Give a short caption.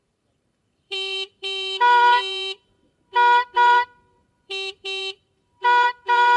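Stebel Nautilus air horn on a Suzuki V-Strom DL1000 sounding its two-tone blast in short bursts, mostly in pairs.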